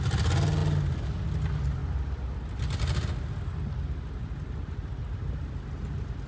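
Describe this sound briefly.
Land Rover Discovery II engine running under load as it pushes through snow.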